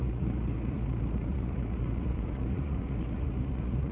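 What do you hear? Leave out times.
Steady, even vehicle noise picked up by a dashcam inside a car, with no distinct crash sound standing out.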